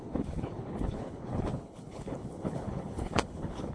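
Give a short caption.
Arabian horse moving fast on grass, its hoofbeats thudding on the turf, with heavy wind buffeting the rider's camera microphone throughout.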